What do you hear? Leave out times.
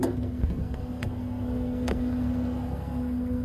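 Peterbilt rollback tow truck running with a steady hum.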